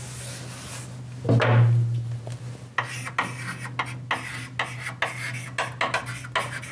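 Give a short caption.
Writing on a lecture board.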